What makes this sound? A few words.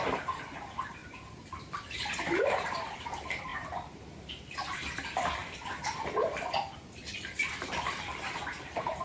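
bath water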